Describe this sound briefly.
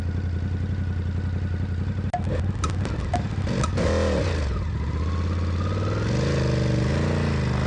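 Ducati SuperSport 939's L-twin engine running at a steady cruise.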